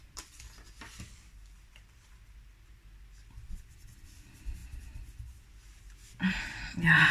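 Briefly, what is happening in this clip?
Cardstock and patterned paper being handled and shifted on a cutting mat.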